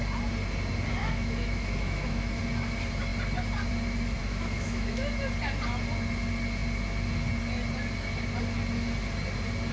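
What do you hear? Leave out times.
Cabin sound of an electric airport train running at speed: a steady loud rumble of the wheels on the track, with a constant low hum and a thin high whine.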